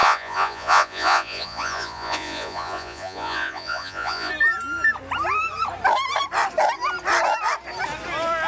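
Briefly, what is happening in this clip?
A team of harnessed sled dogs barking, yipping and whining all at once, the excited clamour of dogs straining to be let go at a race start.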